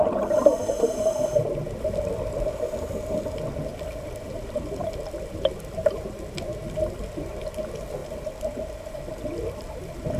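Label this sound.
scuba bubbles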